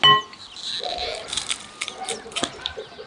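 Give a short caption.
Metal clinks and knocks from a hand garlic press being worked, two of them with a short ring.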